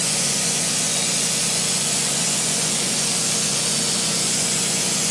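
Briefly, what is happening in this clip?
Wood-Mizer LT15 Wide portable bandsaw mill running steadily under load, its engine humming evenly while the band blade cuts through a black locust log.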